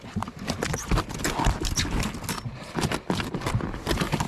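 Irregular knocking and slapping: a freshly landed snapper flapping and thumping against the jet ski's hard plastic deck as it is handled.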